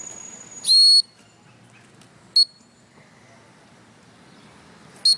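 A whistle blown three times at one steady high pitch: a longer blast about half a second in, then two short blasts, one near the middle and one near the end.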